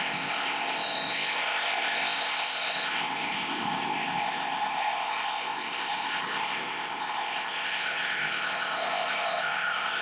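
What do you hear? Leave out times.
Parrot Bebop 2 quadcopter's propellers whining, several pitched tones wavering up and down as the motors adjust.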